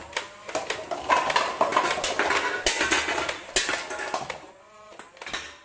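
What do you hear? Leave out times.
Toy foam-dart blaster firing: a few sharp shots.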